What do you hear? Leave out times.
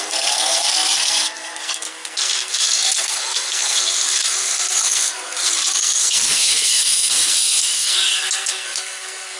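Angle grinder grinding the steel head of a hatchet held in a vise, in several bursts.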